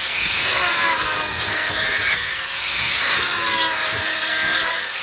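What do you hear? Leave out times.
Angle grinder fitted with a ROTAREX Black Mamba toothed rasp disc grinding wood, the teeth tearing at the surface with a rough rasping noise. The motor's pitch sags and recovers again and again as the disc is pressed into the wood and eased off.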